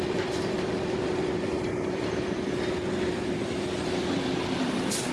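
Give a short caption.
Diesel train at a station platform.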